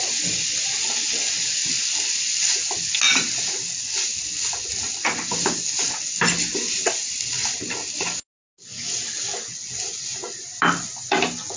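Chicken, onion and green capsicum sizzling in a hot pan while a wooden spatula stirs them, scraping and tapping against the pan. The sound drops out completely for a moment about two-thirds through.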